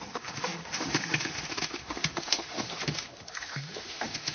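Freshly caught fish flapping and slapping their tails on a boat deck: a rapid, irregular run of sharp knocks.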